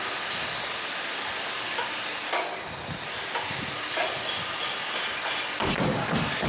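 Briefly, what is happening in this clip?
Skateboard and skater dropping off a wall onto a plywood mini ramp.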